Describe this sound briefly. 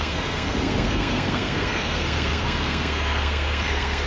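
Heavy rain pouring down on pavement and parked cars in a severe thunderstorm, a steady dense hiss.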